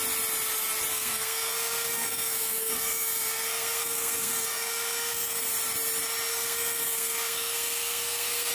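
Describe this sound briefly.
Die grinder with a small abrasive disc running with a steady whine while grinding metal, re-cutting the worn spline teeth on a motorcycle engine's sprocket shaft.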